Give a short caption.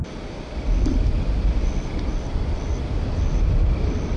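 Wind buffeting the microphone outdoors in a storm, a dense low rumble.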